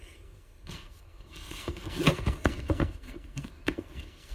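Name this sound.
tissue paper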